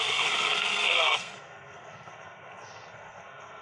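Talking parrot toy's small motor whirring as it flaps its wings, a steady buzz with a brief snatch of its voice playback, cutting off suddenly about one and a half seconds in. Then only a low steady hum.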